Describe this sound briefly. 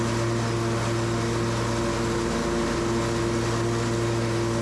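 Hustler Trimstar 52-inch walk-behind mower running steadily while mowing, giving a constant, even-pitched engine hum.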